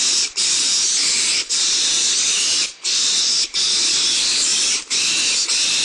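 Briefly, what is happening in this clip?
Barn owl chicks hissing over and over: their raspy food-begging "snoring" calls, one hiss after another with short breaks in between.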